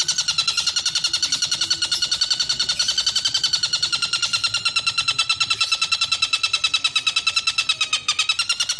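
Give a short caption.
Oriental dollarbird (tengkek buto) giving its long, unbroken cackling chatter (ngekek panjang), a fast run of harsh repeated notes that wavers slightly in pitch.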